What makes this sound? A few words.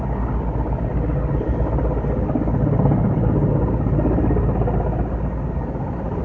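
aircraft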